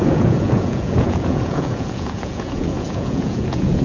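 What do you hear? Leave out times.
Heavy rain pouring steadily while thunder rumbles roll in again and again.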